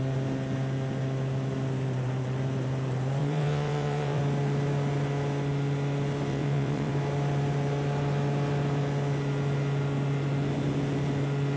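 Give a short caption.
RC model airplane's motor and propeller heard from on board, a steady buzzing drone.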